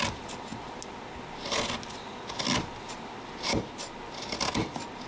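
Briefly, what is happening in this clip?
Kitchen knife shaving dried sassafras root into curls, each stroke a short, crisp cut.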